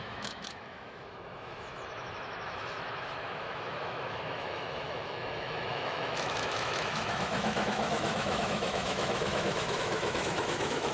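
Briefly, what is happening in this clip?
A train running by, its rumble slowly building.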